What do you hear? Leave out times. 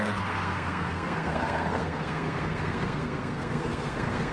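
Road traffic.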